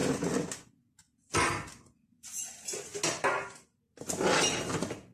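Plastic storage containers and jars clattering and scraping as they are picked up and set down on a pantry shelf, in four separate bouts.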